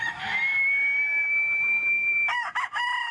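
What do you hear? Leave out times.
Gamefowl chickens calling and clucking again and again.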